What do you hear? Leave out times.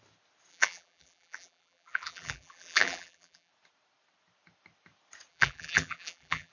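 Scattered clicks and light taps of metal tweezers, a soldering iron and a small circuit board being handled and set down on a work mat, in irregular clusters.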